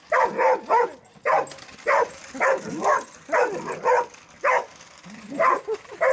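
A dog barking excitedly at a small remote-control car: a dozen or so short barks, about two a second, in quick runs with brief gaps.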